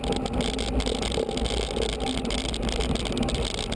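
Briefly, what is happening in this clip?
Wind rushing over a bike-mounted action camera's microphone, with rumble and rattling from mountain bike tyres rolling fast over a rough dirt track.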